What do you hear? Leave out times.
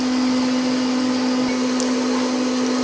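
A steady, even electric hum, like a small motor or fan running, over a faint hiss of oil frying, with a couple of light clicks.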